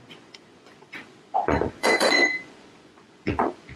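Ceramic mugs and a glass bottle handled on a wooden kitchen worktop: a few knocks and clinks, the loudest a sharp clink with a short ring about two seconds in.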